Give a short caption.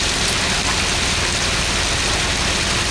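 Steady hiss of water spilling and splashing down a roadside rock face.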